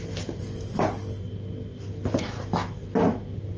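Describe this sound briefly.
Stiletto high heels tapping on a hard tile floor: several sharp clicks at irregular intervals as the wearer steps and shifts her feet.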